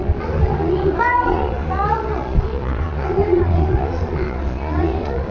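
Children's voices chattering and calling out at once, over a steady low hum.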